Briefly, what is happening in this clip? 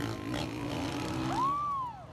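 Motocross dirt bike engines revving and running on the track, pitch wavering as riders work the throttle.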